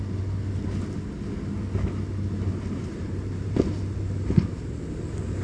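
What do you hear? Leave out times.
Motorboat engines running as boats pass.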